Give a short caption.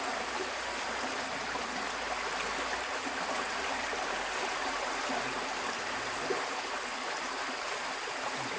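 Shallow stream water flowing and trickling steadily over stones.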